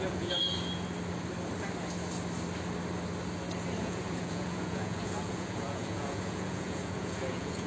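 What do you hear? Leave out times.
Busy street-food stall ambience: indistinct voices over a steady hum and the frying hiss of an onion-tomato tadka on a large tawa griddle.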